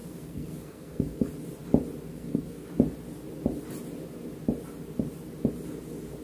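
Marker pen writing Chinese characters on a whiteboard: a string of short taps and scrapes, one for each pen stroke, coming irregularly at about two a second.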